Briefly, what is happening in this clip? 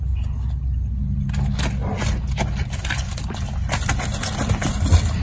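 Two horses playing in a grassy pasture, their hooves striking, stamping and scuffing on soft turf.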